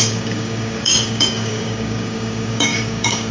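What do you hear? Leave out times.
Plates and cutlery clinking during a meal: about eight sharp, irregular clinks.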